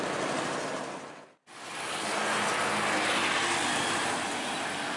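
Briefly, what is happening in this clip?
Coach bus's diesel engine running as it approaches and passes on the highway.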